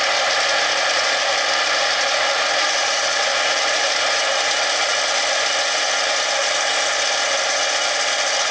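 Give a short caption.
Harbor Freight mini lathe: a few sharp clicks.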